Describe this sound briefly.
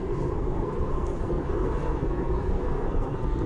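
Cabin noise of a West Rail Line eight-car electric train running between stations: a steady rumble and hum of wheels and traction gear.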